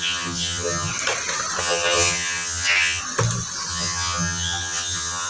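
Cooking-pan clatter: scattered clicks and knocks of a utensil against a pan over a faint steady hiss, with one sharp clack about two and a half seconds in.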